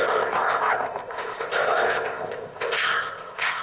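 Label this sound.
gate chain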